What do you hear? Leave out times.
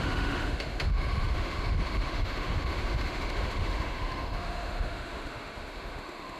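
Honda Shadow 750's V-twin engine running as the motorcycle rides along, with wind rumble on the microphone.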